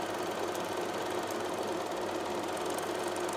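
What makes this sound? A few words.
machine hum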